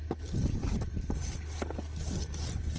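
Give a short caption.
Ladle scraping freshly roasted gram flour around and out of a kadai in quick repeated strokes, over a steady low hum.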